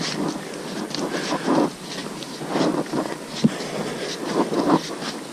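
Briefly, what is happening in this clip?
Footsteps on a hiking trail: irregular scuffing and crunching steps.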